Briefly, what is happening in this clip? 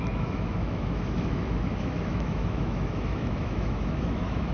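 Diesel engines of Class 43 HST power cars running as the train pulls away.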